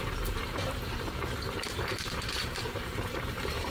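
Pot of noodle soup boiling, a faint bubbling with scattered small pops.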